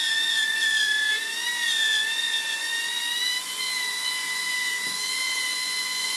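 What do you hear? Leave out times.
Electric power tool running on wood: a steady high-pitched motor whine whose pitch sags and wavers as it comes under load.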